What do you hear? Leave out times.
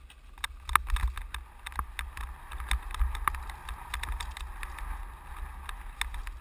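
Mountain bike riding fast down a loose gravel and rock trail: continuous wind buffeting on the microphone, tyres crunching over gravel, and many sharp rattles and knocks from the bike and camera mount jolting over bumps.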